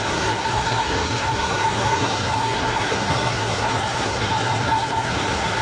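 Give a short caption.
A 6LN-120 rice huller running steadily under load as hulled rice pours out, a constant mechanical din with a steady whine.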